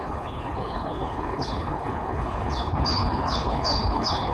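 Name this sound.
songbird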